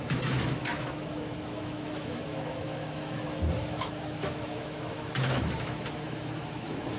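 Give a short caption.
Metal tongs scraping kebab pieces off long metal skewers, with a few sharp metallic clinks and scrapes.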